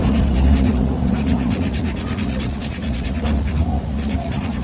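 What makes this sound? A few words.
marker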